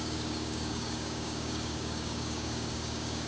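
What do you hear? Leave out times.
Zlín 42 light aircraft's piston engine and propeller running steadily at a constant pitch.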